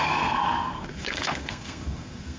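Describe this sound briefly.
Paper pages of a spiral-bound log book rustling and being turned by hand, in a few short strokes. A soft sigh-like breath comes between them.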